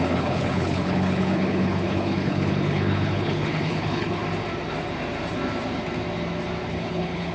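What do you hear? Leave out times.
Scania K280UB bus's 9.3-litre five-cylinder diesel engine and ZF Ecolife automatic gearbox, heard from inside the passenger cabin while the bus drives.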